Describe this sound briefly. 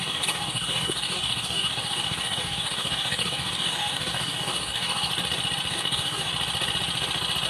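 Small engine of a riding rice transplanter running steadily as the machine plants in a flooded paddy.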